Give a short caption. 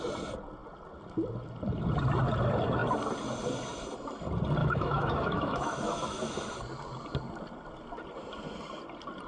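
Scuba diver breathing through a regulator underwater.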